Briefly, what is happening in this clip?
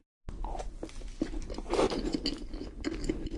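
Crisp crunching bites and chewing of crusted cream puffs (puff cake) held close to the microphone.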